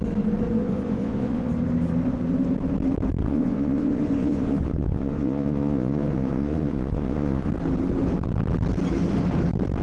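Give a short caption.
Bafang BBSHD mid-drive e-bike motor whining under power, its pitch rising and falling with speed, over wind and road noise.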